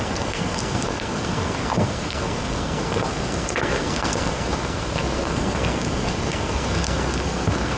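A cat eating wet cat food: faint, irregular clicks and smacks of chewing and licking, a few louder ones about one and a half seconds in and around three and a half seconds in.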